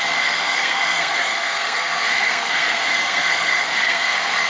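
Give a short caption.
Hand-held hair dryer blowing steadily with a thin high whine.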